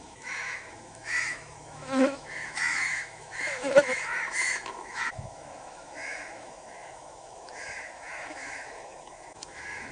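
A bird calling over and over in short, harsh, crow-like notes, in several quick runs, over faint steady background noise. There is a sharp click about four seconds in.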